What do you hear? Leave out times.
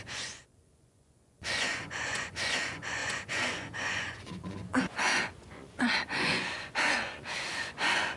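A woman's ragged, laboured gasping breaths.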